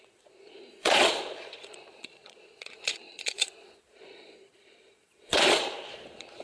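Two handgun shots fired by the shooter, about four and a half seconds apart, each with a trailing echo. A few shorter, fainter sharp clicks fall between them.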